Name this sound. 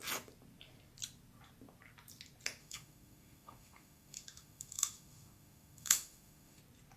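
crab shell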